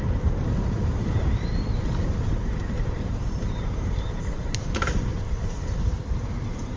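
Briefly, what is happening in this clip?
Wind and rolling noise from a moving bicycle rumbling steadily on the microphone of a bike-mounted camera on an asphalt trail.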